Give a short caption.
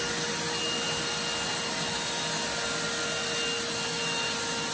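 Homemade robot vacuum cleaner running, its three-phase brushless suction fan motor giving a steady rushing whine with a few faint steady tones.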